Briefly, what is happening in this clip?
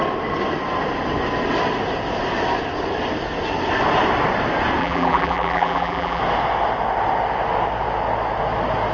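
Airbus A321LR jet engines at take-off thrust: a loud, steady jet roar with a high fan whine that slowly falls in pitch.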